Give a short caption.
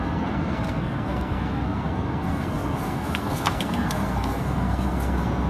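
Steady low rumble of road traffic.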